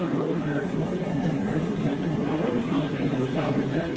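Engine of a portable fire pump running steadily at the start of a firefighting-sport attack, with voices over it.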